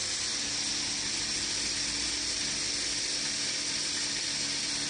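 A loud, steady machine noise nearby: a strong hiss over a low, even hum.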